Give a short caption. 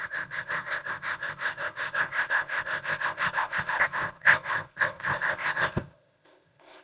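Hacksaw blade cutting through a metal shaft clamped in a vise, in fast, even back-and-forth strokes.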